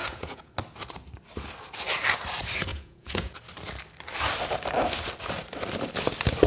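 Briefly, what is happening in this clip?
Unboxing handling noise: a cardboard box opened and handled, with paper and a soft plastic wrapping rustling and crinkling, and irregular knocks as items are set down on the table.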